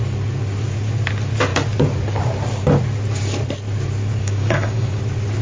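A plastic measuring spoon handled over a ceramic bowl while spices are sprinkled in: a few light clicks and taps, with one sharp knock about two and a half seconds in, over a steady low hum.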